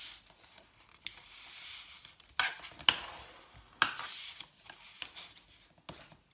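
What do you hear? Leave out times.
Card stock being folded and pressed down on a wooden tabletop: on-and-off rustling and rubbing of card under the hands and a bone folder, with scattered sharp taps.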